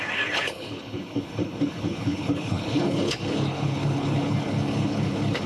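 The 200-ton hydraulic press's pump running with a steady hum under pressure, then a sharp click about half a second in, after which it runs lower and rougher as the ram lifts, with a few more clicks.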